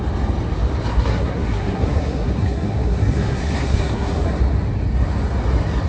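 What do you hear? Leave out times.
Freight train cars rolling past, a steady low rumble of steel wheels on rail.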